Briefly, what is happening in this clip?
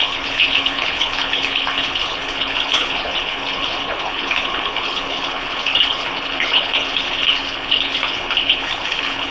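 Stuffed bitter gourds frying in shallow oil in an aluminium wok: a steady sizzle flecked with small crackles and pops.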